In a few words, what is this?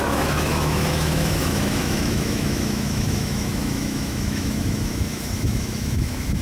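vehicle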